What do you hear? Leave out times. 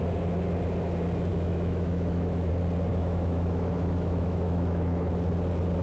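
De Havilland Canada DHC-2 Turbo Beaver's turboprop engine and propeller running steadily.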